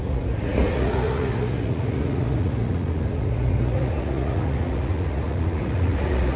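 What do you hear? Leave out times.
Road traffic passing by.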